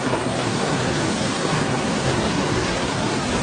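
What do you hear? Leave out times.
Whitewater rapids pouring over and around boulders: a loud, steady rush of churning water.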